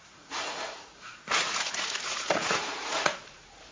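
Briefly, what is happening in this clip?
Cables and RCA plugs being handled and pushed into the jacks on the back of a computer speaker subwoofer: a series of short, irregular rustles, scrapes and knocks.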